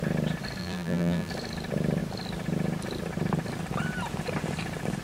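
Snowshoe Siamese mother cat purring in labour, a low buzz pulsing with each breath in and out. Thin high squeaks from her newborn kittens come in over it, some early on and a couple of short rising and falling cries a little after halfway.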